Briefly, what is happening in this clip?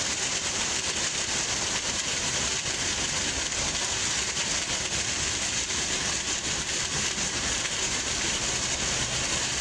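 Large crane-fed wood chipper chipping logs.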